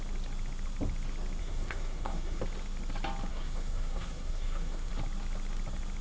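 Steady low hum inside a stopped car's cabin, with a few faint scattered clicks and ticks in the first half.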